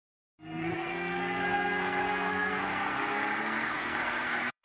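BMW V12 engine of a homebuilt McLaren F1 replica running on a chassis dynamometer, holding a fairly steady engine speed. It starts abruptly about half a second in and drops out for a split second near the end.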